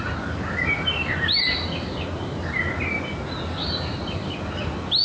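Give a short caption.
Wild birds singing.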